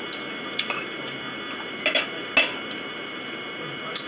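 A fork clicking against a dinner plate a few times, with a handful of small clicks and one sharper, louder clink about two and a half seconds in, over a steady background hum.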